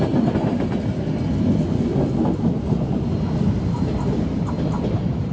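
Intercity passenger coaches rolling past on the rails: a steady rumble of wheels with scattered clicks, carrying on after the last coach has gone by.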